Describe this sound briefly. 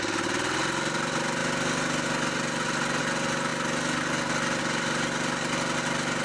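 Portable generator engine fitted with a biogas conversion kit, running just after being started.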